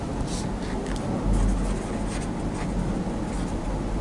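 Pen writing on paper: faint, irregular scratching strokes of the tip as words are written out.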